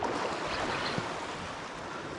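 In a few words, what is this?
ocean waves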